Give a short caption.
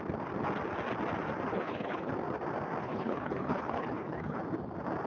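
Typhoon wind blowing hard across the phone's microphone, a loud, steady rushing noise with breaking surf from the rough sea mixed in.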